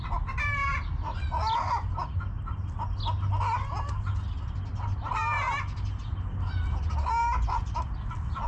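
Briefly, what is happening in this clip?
Backyard hens clucking continuously, many short repeated clucks with now and then a louder, drawn-out call.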